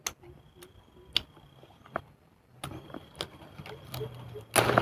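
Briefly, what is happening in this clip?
A person chewing a mouthful of raw wild leaves with the mouth closed: faint wet clicks and smacks.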